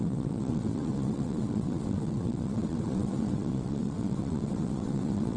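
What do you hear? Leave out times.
Steady cabin noise inside a Boeing 757-200 on approach with flaps extended: a loud, even low rumble of engines and airflow.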